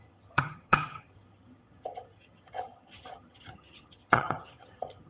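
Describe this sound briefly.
A spoon clinking and scraping against a ceramic plate as flour paste is dabbed onto the edges of a wrapper: several sharp clinks.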